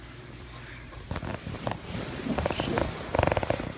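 A lop-eared rabbit chewing leafy greens close to the microphone: a quick run of small crunching clicks that starts about a second in and gets faster and denser toward the end.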